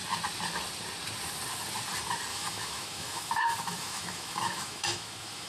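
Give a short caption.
Butter and flour sizzling in a frying pan as a metal spoon stirs them into a roux, with a steady frying hiss and now and then a sharp clink of the spoon against the pan.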